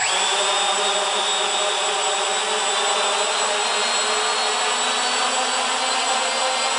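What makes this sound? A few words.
drone motors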